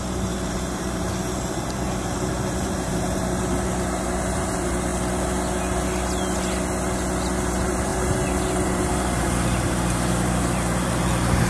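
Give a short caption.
Kubota M6040SU tractor's four-cylinder diesel engine running steadily as it pulls a cultivator through paddy mud, its note shifting a few times.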